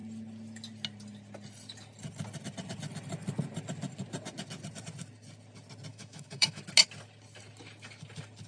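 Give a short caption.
A knife scraping the scales off a fish on a cutting board, in quick rasping strokes with now and then a sharp click of the blade.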